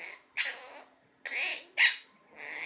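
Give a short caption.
Pet parrot giving a run of about eight short, harsh calls with brief gaps between them, its attempt at counting out loud.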